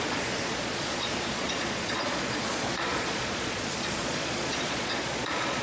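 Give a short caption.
Light metallic clicks and taps of hand tools working on escalator chain and roller parts, scattered irregularly over a steady background hiss.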